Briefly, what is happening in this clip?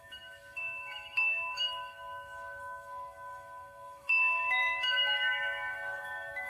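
Dofrance tubular wind chimes, sets of long metal tubes struck by their hanging striker discs, ringing in overlapping sustained tones.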